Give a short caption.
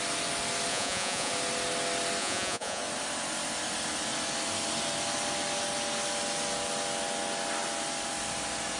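Kärcher electric pressure washer jetting water onto sandstone paving: a loud, steady spray hiss with the pump motor's steady whine underneath.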